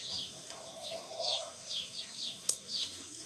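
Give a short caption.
Farmyard chickens.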